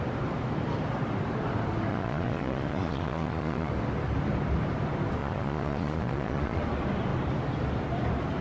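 Steady low rumble of city background noise, the even hum of a busy urban street.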